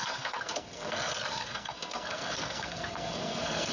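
Honda GX160 single-cylinder OHV engine being cranked by its recoil starter with the spark plug removed, irregular clicks, and a hiss that builds near the end as air and gasoline blow out of the plug hole. The engine is flooded: a leaking carburettor float needle has let fuel into the combustion chamber and crankcase.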